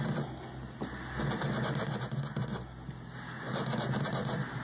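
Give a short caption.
Scratch-off lottery ticket being scratched, its coating scraped off the number spots in about six short spells of rubbing with brief pauses between.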